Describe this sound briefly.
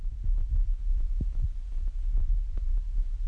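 Wind buffeting a phone's microphone outdoors: a loud, uneven low rumble with frequent knocks and pops.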